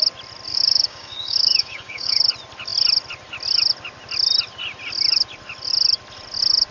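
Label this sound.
insect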